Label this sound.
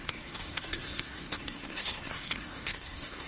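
clicks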